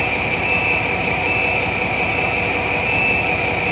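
Large 18-ton forklift's engine running steadily under load, with a steady high-pitched whine on top.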